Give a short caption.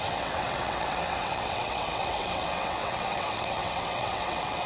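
Hot-air blower running steadily, shrinking heat-shrink tubing over a soldered LED strip joint: a constant rush of air with a fan whine.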